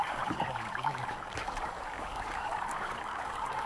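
Shallow river water rushing steadily around waders and an inflatable raft, with a few small splashes and knocks from people wading.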